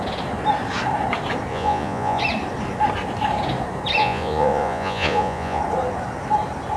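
Chef's knife slicing grilled steak on a wooden board, with a few sharp clicks of the blade against the board. Behind it a bird calls over and over with short notes, about two a second.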